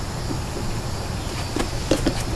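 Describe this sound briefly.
Puppy panting while it plays, with short scuffs and taps as it paws and bites at a rubber ball on grass.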